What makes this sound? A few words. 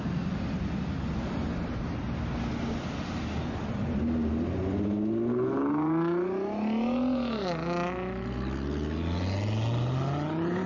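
car engine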